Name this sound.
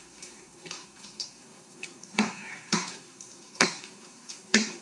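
cutlery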